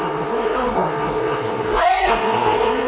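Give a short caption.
Suzuki GSX-R1000 inline-four at part throttle with pitch rising slowly.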